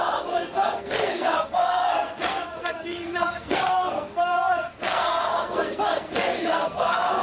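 A group of men loudly chanting a Shia mourning chant together while beating their chests in matam, the hand strikes falling in a steady beat about once every second and a bit.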